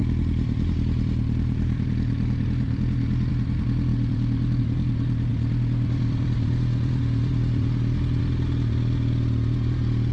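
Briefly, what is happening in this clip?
Yamaha R1 RN19 crossplane inline-four engine in a Raptor quad idling steadily through its twin exhausts, with no revving.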